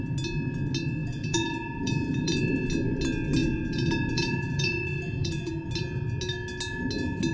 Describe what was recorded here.
Near the edge of the forest, theres a small farmland, where 5 cows and one bull are making their distinctive swiss cowbells sing.